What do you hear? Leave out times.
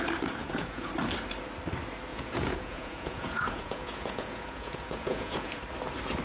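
A cardboard graphics-card retail box is opened and handled.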